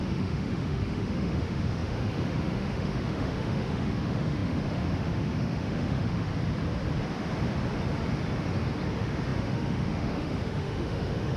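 Steady rush of fast, churning water, mixed with wind buffeting the microphone.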